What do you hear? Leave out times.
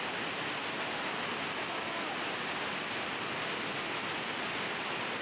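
Bulil Falls, a 60 m waterfall, pouring onto rock with a steady, loud rush of water.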